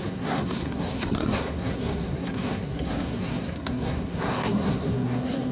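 Several pigs grunting in short, irregular bursts, the loudest about a second in, over a steady low hum.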